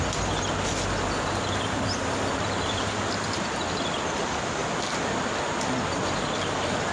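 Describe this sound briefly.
Steady outdoor background hiss with faint, repeated short insect chirps and a few scattered light clicks.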